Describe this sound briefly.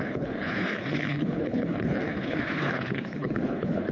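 Distant fireworks and firecrackers going off.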